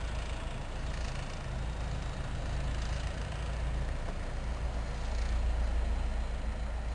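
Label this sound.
diesel locomotive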